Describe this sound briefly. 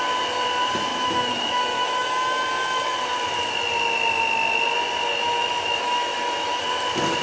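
Philips electric hand mixer running, its motor whining steadily as the beaters work through thick chocolate cake batter in a plastic bowl.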